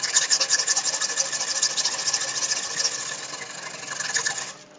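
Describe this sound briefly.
Sandpaper wrapped around a stick, rubbed back and forth by hand along a steel Japanese kitchen knife blade: a steady, high, scratchy hiss.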